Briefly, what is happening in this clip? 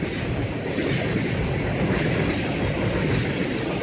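Freight cars rolling past at close range: a steady, loud rumble of steel wheels on the rails with repeated clacks as the wheels pass over the rail joints.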